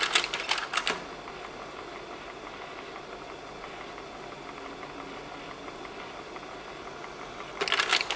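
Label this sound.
slide projector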